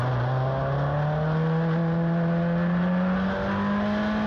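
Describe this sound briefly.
Crawford FL15 open-wheel race car's engine running under way, heard on board.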